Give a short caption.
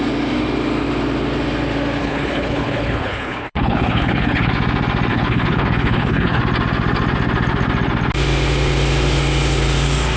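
Woodland Mills HM122 portable bandsaw mill's gas engine running steadily while the saw head is pushed along a log. The sound changes level and tone abruptly several times where the footage is cut.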